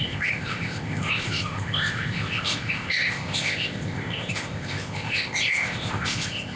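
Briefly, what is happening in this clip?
Budgerigars chattering with short chirps and squawks throughout.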